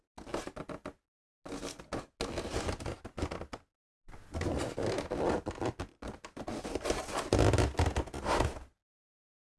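A cardboard toy box being lifted and turned in the hands: several stretches of scraping and rubbing of fingers on cardboard, with short silent gaps between them and a few dull bumps.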